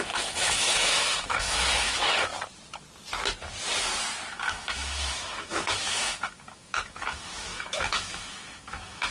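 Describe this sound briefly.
Adhesive lint roller rolled over a foam puzzle-mat floor, its sticky tape crackling and clicking as it peels off the mat.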